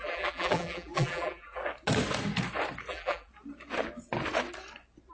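A spear and other weapons knocking against wooden round shields in a staged fight: five or so sharp thunks, the loudest about two seconds in.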